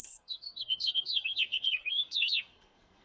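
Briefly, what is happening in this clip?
Male house finch singing.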